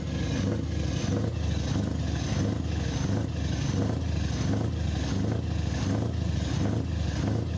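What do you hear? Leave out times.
Scania V8 diesel truck engine running steadily at standstill, heard at its side-exit exhaust pipe with an even pulsing beat.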